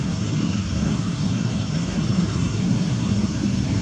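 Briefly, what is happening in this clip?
Steady low rumble with a hiss of outdoor background noise, with no distinct event standing out.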